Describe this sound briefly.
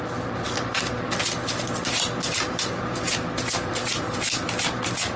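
A deck of tarot cards being shuffled by hand.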